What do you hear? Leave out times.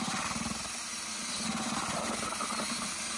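Handheld drill spinning a paddle mixer through wet concrete in a plastic bucket, running steadily with a fast pulsing churn that swells slightly now and then as the paddle works the mix.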